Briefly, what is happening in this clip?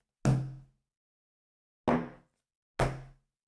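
A small book set down on a hard surface and toppling over, again and again.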